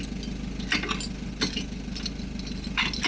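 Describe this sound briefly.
A van's engine idling steadily.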